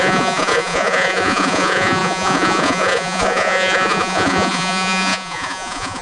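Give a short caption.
Electric hand mixer running steadily, its twin beaters churning thick Nutella and cream cheese mixture and scraping and rattling against the stainless steel bowl.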